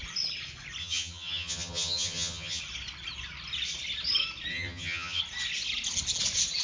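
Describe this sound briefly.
A flock of budgerigars chattering continuously: many quick overlapping chirps, warbles and squawks.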